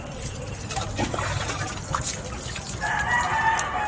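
Water splashing as it is poured from a plastic dipper over a wet dog, and a rooster crowing once for about a second and a half near the end.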